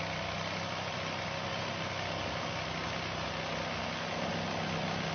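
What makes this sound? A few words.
jigsaw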